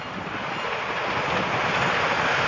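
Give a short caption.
MTR Airport Express A-Train approaching at speed, its rushing noise growing steadily louder as it nears.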